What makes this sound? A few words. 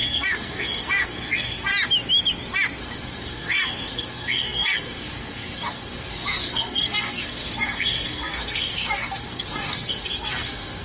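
bird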